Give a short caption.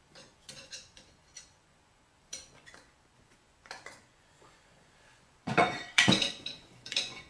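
Metal parts and tools handled on a workbench: irregular clinks, knocks and clatter.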